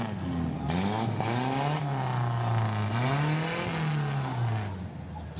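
Off-road 4x4 engine revving up and down over and over under load, the revs rising and falling every second or so, getting somewhat quieter near the end.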